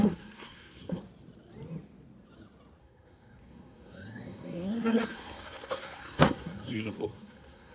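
Electric drivetrain of a Traxxas XRT RC truck on sand paddle tyres whining, its pitch rising and falling with the throttle, with a sharp knock about six and a half seconds in.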